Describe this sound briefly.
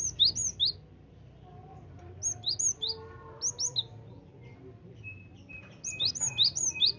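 Cinereous tit (gelatik batu) singing.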